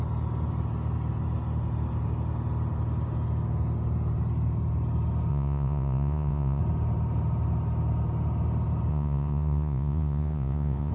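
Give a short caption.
Cabin noise of a Piper PA-28-236 Dakota in cruise: its six-cylinder Lycoming O-540 engine and propeller in a steady low drone.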